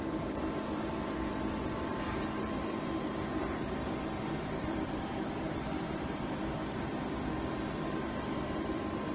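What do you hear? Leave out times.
Fanuc Robodrill T21iDL CNC drilling and milling centre running under power: a steady mechanical hum with several constant tones.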